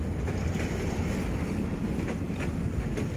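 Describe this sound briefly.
A freight train's goods wagons rolling past at close range: a steady, loud rumble of steel wheels on rail, with the wheels clacking over the rail joints.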